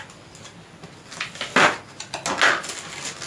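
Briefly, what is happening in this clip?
Plastic takeaway food trays and packaging handled on a table: a run of crinkles, clicks and knocks.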